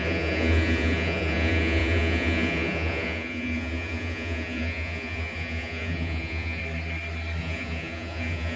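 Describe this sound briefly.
Festool Rotex RO 150 random-orbit sander running under load with a dust extractor drawing through its hose, stripping an old stained finish to bare wood.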